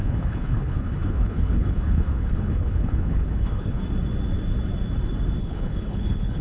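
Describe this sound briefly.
Road traffic on a rain-wet city street: a steady rumble and tyre hiss.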